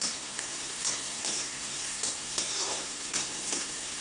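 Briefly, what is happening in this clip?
Chopped onion frying in hot mustard oil in a metal kadhai, with a steady sizzle.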